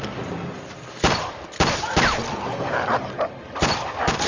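Four pistol shots in two quick pairs, with wolves growling between them.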